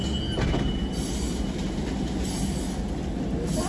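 Steady room noise of a restaurant with its kitchen running, with one sharp knock about half a second in.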